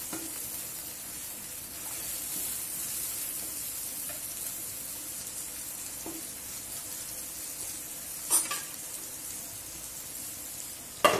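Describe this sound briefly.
Chopped onions sizzling in hot oil in a frying pan, stirred with a wooden spatula.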